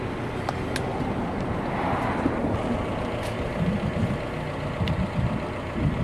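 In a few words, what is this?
engine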